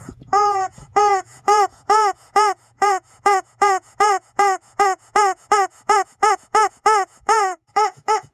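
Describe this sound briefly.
Rubber chicken toy squeezed over and over.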